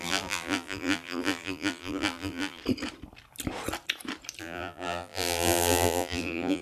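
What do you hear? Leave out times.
Close-miked eating sounds: wet chewing with rapid clicks and crunches as noodles, gimbap and kimchi are eaten, broken by a few longer slurps of ramyun noodles or broth.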